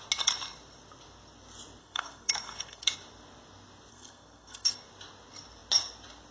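Steel spoon clinking and scraping against steel and ceramic bowls as sugar is spooned in: scattered light clinks and short scrapes, a few at a time.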